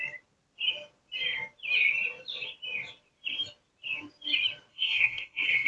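Short, high chirps repeated about twice a second, with brief silences between them; several dip slightly in pitch.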